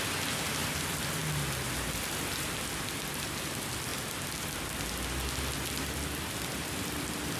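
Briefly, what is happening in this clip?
A heavy rainstorm: a steady downpour hissing and splashing on pavement and parked cars.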